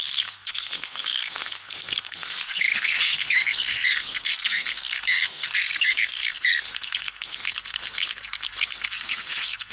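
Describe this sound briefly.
Swiftlets chirping and twittering in a dense, unbroken chorus. It is a swiftlet lure call (suara panggil walet), the kind played in swiftlet houses to draw the birds in to roost and nest.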